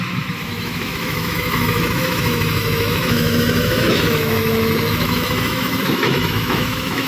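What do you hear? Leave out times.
Kobelco crawler excavator's diesel engine running as the machine moves on its tracks: a steady low drone.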